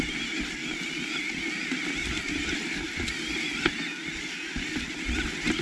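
Electric mountain bike ridden over a grassy, stony mule track: the motor's whine wavers over the rattle of tyres and bike, with a few short knocks from bumps and wind rumbling on the microphone.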